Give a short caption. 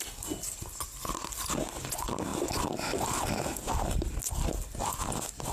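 Dry Chinese loess clay being bitten and chewed right at a clip-on microphone: a string of sharp crunches and crackles.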